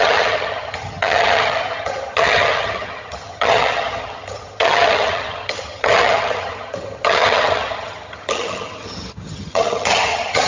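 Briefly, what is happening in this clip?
Plastic juggling clubs tapping against each other in a juggling pattern.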